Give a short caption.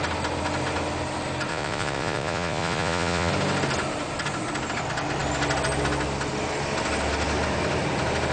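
MAZ tanker truck's diesel engine running under way, heard from inside the cab along with road noise.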